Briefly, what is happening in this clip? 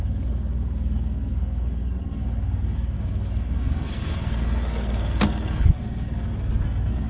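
Small Yamaha outboard motor running steadily at low throttle, pushing a small boat.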